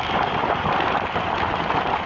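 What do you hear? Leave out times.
Motorcycle on the move: a steady rush of wind and road noise with the engine running underneath, swelling and easing a little in loudness.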